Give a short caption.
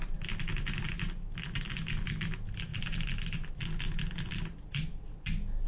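TGR Jane V2 mechanical keyboard with lubed retooled Cherry MX Black linear switches on an aluminium plate and Cherry G81-3000 keycaps, typed on in quick, continuous runs of keystrokes.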